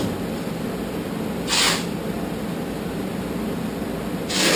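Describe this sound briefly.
Four short hisses of compressed air from an air-hose nozzle, used inside a bare VW Beetle body shell.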